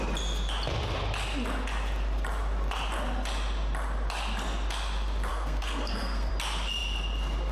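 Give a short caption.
Table tennis rallies: the ball clicking back and forth off the paddles and table in quick exchanges, in two bursts with a lull between points. A steady low hum runs underneath.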